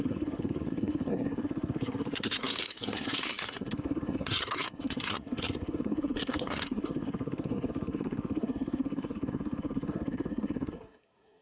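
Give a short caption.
Enduro dirt bike engine running steadily at low revs on a slow ride over a rocky trail.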